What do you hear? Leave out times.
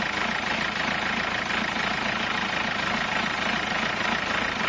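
Peugeot HDi 16-valve turbodiesel engine idling steadily, first heard more quietly at the tailpipe.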